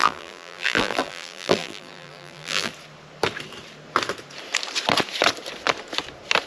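Rocks of a campfire ring knocking and clacking against each other as they are lifted and set back in place by gloved hands; irregular sharp knocks, coming faster in the second half.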